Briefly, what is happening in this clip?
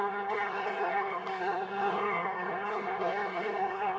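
Swinging church bells ringing, with repeated clapper strokes and a long hum between them.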